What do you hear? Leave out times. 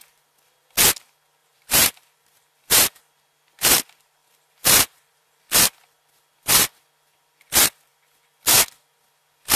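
Brother 965i knitting machine knitting short rows for a sock heel.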